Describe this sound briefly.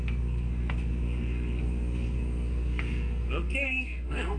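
A loud, steady low hum made of several even tones.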